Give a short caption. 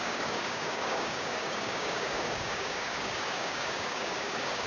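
Heavy tropical downpour pouring steadily in gusty wind from the remnants of a tropical cyclone.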